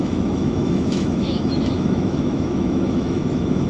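Engine of an Irisbus Citelis 18 articulated city bus idling while the bus stands at a stop, a steady drone heard from inside the passenger cabin.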